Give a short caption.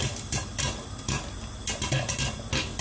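Popcorn kernels popping in a covered frying pan under a glass lid.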